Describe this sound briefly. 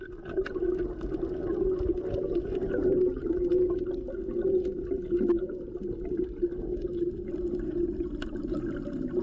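Underwater sound picked up by a camera held below the surface.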